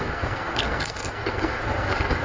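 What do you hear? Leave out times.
Close-up eating by hand: chewing, with a few small clicks as food is picked up from the tray, over a steady rumbling background noise.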